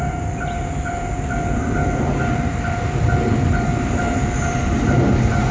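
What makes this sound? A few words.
level crossing bell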